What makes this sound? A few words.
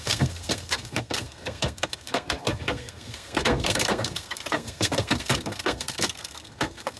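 hail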